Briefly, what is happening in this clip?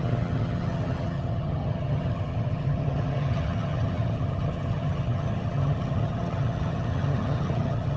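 A combine harvester's diesel engine running steadily while it cuts soybeans: a constant low hum with an even mechanical rush over it, unchanging in pitch.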